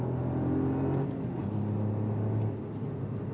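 Toyota GR Yaris's turbocharged three-cylinder engine, running on a RaceChip tune, pulling under acceleration as heard from inside the cabin. Its note steps down in pitch about a second in and gets quieter about two and a half seconds in.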